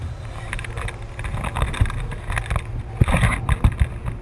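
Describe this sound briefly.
Wind buffeting the microphone of a harness-mounted action camera as a tandem paraglider launches with its wing inflated overhead.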